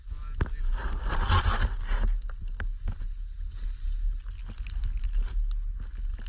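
Skis running through deep powder snow, a rushing hiss that swells and fades with each turn, over a heavy wind rumble on the microphone. Scattered sharp clicks and knocks are heard throughout.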